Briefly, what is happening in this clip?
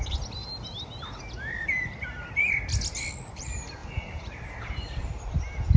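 Several birds singing, with short whistled and chirping notes throughout, over gusts of wind buffeting the microphone that come and go as low rumbles.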